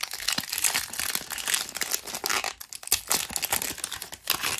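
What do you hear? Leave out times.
Foil wrapper of a Pokémon TCG Chilling Reign booster pack being torn open and crinkled by hand.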